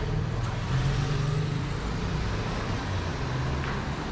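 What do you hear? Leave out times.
City street traffic: cars passing with a steady low rumble.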